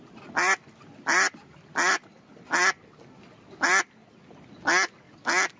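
A duck quacking over and over: about eight loud, short quacks, roughly one a second.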